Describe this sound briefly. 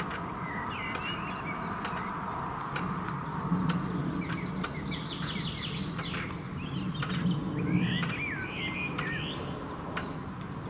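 Outdoor ambience of birds singing.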